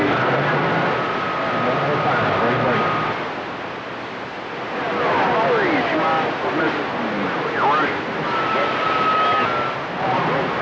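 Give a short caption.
CB radio receiver on channel 28 picking up long-distance skip: a hiss of static with garbled, overlapping far-off transmissions, steady whistling tones, and whistles that glide down in pitch.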